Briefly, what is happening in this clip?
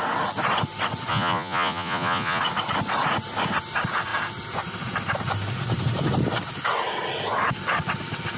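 Vacuum cleaner running with a rushing hiss of air and a faint steady motor whine, its hose nozzle sucking and scraping over dirty truck floor carpet.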